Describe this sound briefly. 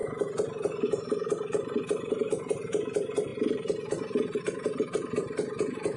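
HD3 motorcycle's air-cooled single-cylinder engine idling with a fast, even beat. The engine has been rebored to standard bore and is running in.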